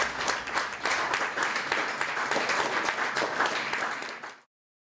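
A group of people applauding, with many overlapping claps, cutting off abruptly about four and a half seconds in.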